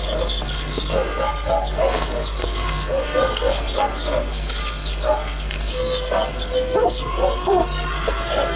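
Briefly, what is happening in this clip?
Many birds chirping rapidly and without pause, with lower clucking calls mixed in, over a steady low hum.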